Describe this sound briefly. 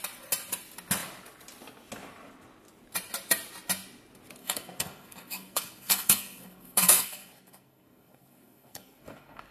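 Stainless steel canister and its lid being handled and fitted into a countertop appliance.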